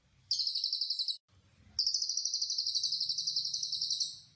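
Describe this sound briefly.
Caged songbirds singing long, rapid, high-pitched trills, in several spliced takes that start and stop abruptly.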